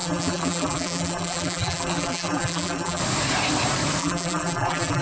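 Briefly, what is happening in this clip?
Spatula stirring ghee into dry flour in a nonstick kadai, with a few soft scrapes against the pan over a steady background hiss.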